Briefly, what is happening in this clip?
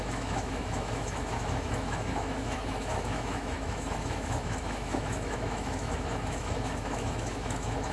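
Bosch front-loading washing machine running a 90° drum-cleaning wash: the drum turns and water sloshes inside, over a steady low hum.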